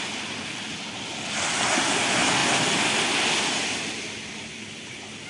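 Sea waves breaking on a sandy beach: a wave crashes and washes up the shore, the rush swelling about one and a half seconds in and fading away over the next two seconds.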